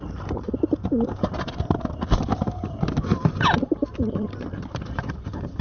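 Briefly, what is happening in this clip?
Domestic pigeons cooing over and over, low calls that rise and fall, with a few sharp clicks or knocks in between.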